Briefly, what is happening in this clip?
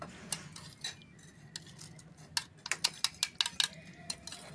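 A metal spoon stirs yogurt into green chili, coriander and mint chutney in a melamine bowl, clinking and scraping against the bowl again and again.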